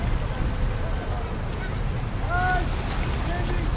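Waterfront ambience: a steady low rumble of wind on the microphone and river water against the pier, with snatches of passers-by's voices.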